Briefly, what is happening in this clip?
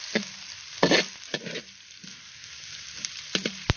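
Minced garlic, chili and sliced lemongrass sizzling in hot oil in a wok, with a metal spatula scraping and clacking against the pan as they are stir-fried. The clacks come in quick irregular runs with short pauses between them.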